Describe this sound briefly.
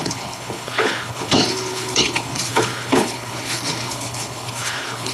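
Open-end wrench clicking and clinking against the 3/4 inch nut and the cast iron flywheel assembly of an antique Singer treadle base as the nut is backed off. There is a handful of sharp metallic clicks.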